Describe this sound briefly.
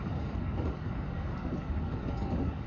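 Local electric train running between stations, heard from inside the front car: a steady rumble of wheels on rail with irregular clacks over the rail joints.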